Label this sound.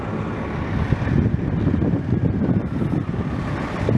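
siren, traffic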